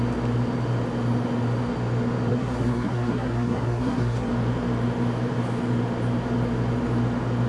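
A steady low machine hum under an even hiss, like a running fan or cooling unit, with a couple of faint ticks about three and four seconds in.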